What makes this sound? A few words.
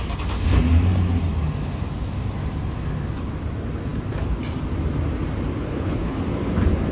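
car engine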